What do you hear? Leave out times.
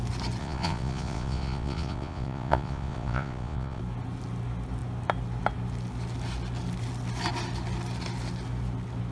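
Small handling sounds of gloved hands working a plastic ink bottle against a glass ornament: soft rustles and a few light clicks and taps, over a steady low hum.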